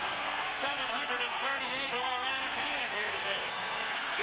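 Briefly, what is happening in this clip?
Hockey arena crowd cheering and applauding, a dense steady roar of many voices.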